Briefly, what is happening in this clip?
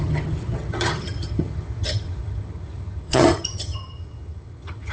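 Metal hand tools clinking and knocking as a ratchet and sockets are fetched and handled.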